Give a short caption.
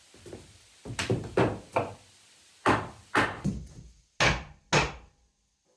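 Back of a hatchet head hammering on a wooden block against a burned 2x8 floorboard, driving the board tight. A run of wooden knocks.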